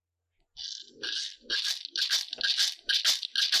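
A hand rattle (maracá) shaken in a steady beat, about two to three strokes a second, starting about a second in.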